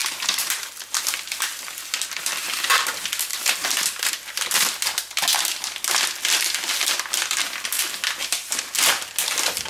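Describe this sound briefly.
Clear plastic vacuum-sealer bag crinkling and rustling as a rub-coated pork sparerib is slid into it, in irregular rustles.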